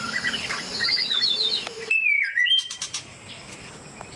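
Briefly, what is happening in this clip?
White-rumped shama (murai batu) singing.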